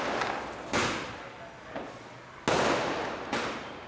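Aerial fireworks bursting overhead: four sharp bangs about a second apart, the loudest a little under three seconds in, each dying away over a second or so.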